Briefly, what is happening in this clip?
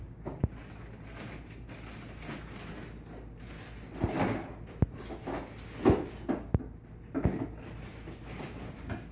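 Scattered sharp clicks and knocks.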